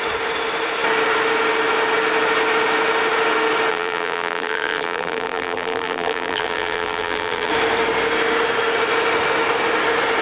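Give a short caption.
Metal lathe taking a heavy facing cut on a bronze bushing blank.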